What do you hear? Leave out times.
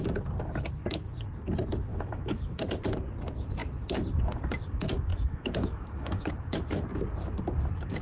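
Threading die being worked onto a rod to cut a 3/8-24 thread. It gives irregular sharp metallic clicks and taps.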